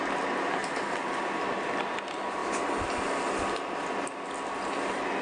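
A pan of undhiyu, green-gravy vegetable curry, sizzling with a steady hiss while a wooden spatula stirs and scrapes through it, giving small clicks and scrapes, as oil is worked in.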